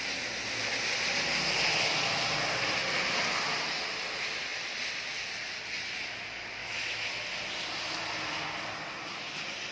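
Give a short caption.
A vehicle passing by.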